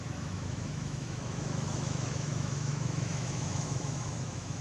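Steady low outdoor rumble with hiss, swelling through the middle and easing off near the end.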